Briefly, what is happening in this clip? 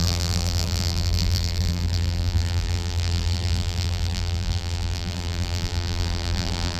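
Engines of slow parade vehicles passing close by.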